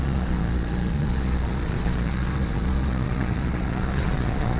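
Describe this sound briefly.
Go-kart engine running steadily.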